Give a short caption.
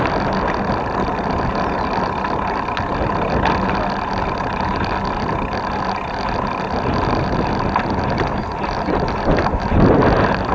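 Mountain bike rolling along a concrete road: a steady rush of tyre noise and wind on the microphone.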